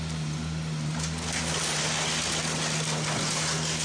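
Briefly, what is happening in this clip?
Demolition excavator's diesel engine humming steadily while its arm tears into a timber roof.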